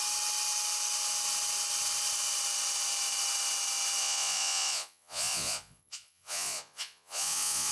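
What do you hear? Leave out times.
Cordless drill boring a small pilot hole through a metal amplifier chassis.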